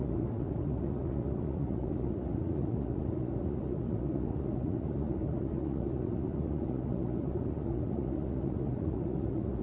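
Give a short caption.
Airliner cabin noise in flight: a loud, steady, deep rushing sound of the engines and the airflow.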